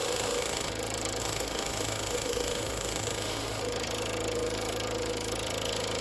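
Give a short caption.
Wood lathe motor running with a steady hum while the Sorby RS 3000's cutting head moves in and out against the spinning maple, adding a fast rattling buzz.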